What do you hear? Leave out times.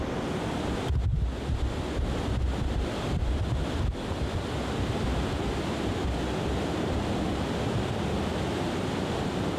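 The flood-swollen Winooski River rushing steadily, a constant even noise of fast, high water.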